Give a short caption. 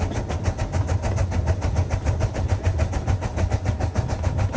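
Miniature steam train running, heard from the car behind the locomotive as a steady rumble with rapid clatter.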